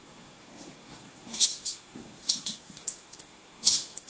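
Several faint, sharp clicks spread irregularly, the loudest about one and a half seconds in and just before the end: a small dog's claws ticking on a tile floor as it shifts its feet.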